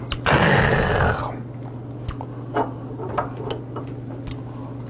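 Two sharp clicks, then a man's loud breathy exhale about half a second in. Quiet chewing follows, with scattered light clicks of wooden chopsticks against a small sauce dish.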